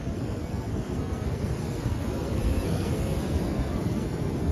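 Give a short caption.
Sea waves breaking and washing against the concrete tetrapods of a breakwater, with wind buffeting the microphone.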